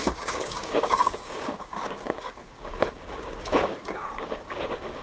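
Triggerfish being handled and dropped into a plastic cooler: a handful of sharp knocks and thumps, the loudest a little under four seconds in.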